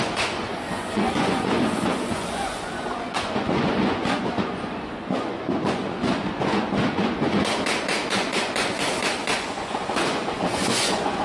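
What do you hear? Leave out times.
Many fireworks going off at once: a continuous, irregular barrage of bangs and crackling, thickest in dense rapid runs in the later part.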